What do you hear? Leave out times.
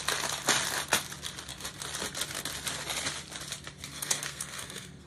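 Plastic packaging crinkling and crackling irregularly as a package of small bags of diamond-painting drills is opened by hand.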